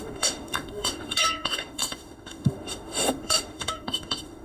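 Eating at a porcelain plate: scattered light taps and clicks, with one ringing clink of tableware on the plate about a second in.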